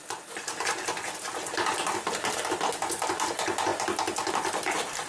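A whisk working a thick sauce in a stainless-steel saucepan, its wires clicking against the pan several times a second in a quick steady rhythm that gets louder about two seconds in.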